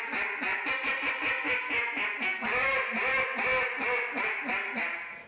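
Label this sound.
duck call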